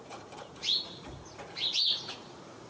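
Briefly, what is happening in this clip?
A flock of house sparrows chirping.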